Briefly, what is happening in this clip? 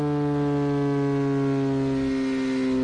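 Suzuki GSX-R1000 inline-four engine running hard on a motorcycle dyno, its pitch sinking slowly and steadily.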